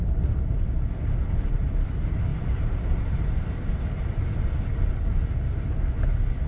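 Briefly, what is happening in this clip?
Steady low rumble of a car's engine and tyres on a snowy road, heard from inside the cabin.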